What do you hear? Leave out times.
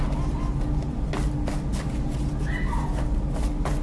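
Tarot cards being shuffled by hand.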